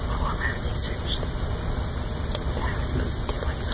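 A woman whispering softly in short hissy bursts, over a low steady background rumble.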